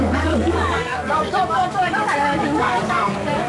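Overlapping chatter of several people talking, with a low steady hum that stops about half a second in.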